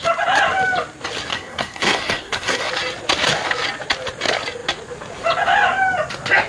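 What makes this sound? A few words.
rooster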